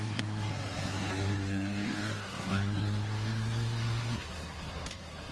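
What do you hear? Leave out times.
Diesel engine of a wheeled armored vehicle running steadily as it drives through mud, a low drone.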